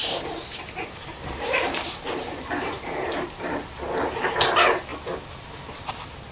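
Four-week-old Bichon Frise puppies play-fighting, giving many short, high-pitched yelps and whimpers one after another.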